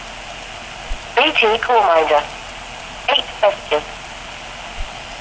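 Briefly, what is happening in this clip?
Speech heard over a telephone line, thin and muffled, as on an answering-machine message, with a few short beeps among the words.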